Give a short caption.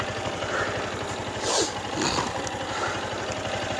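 Motorcycle engine idling steadily, left running, with a few brief knocks and rustles close by.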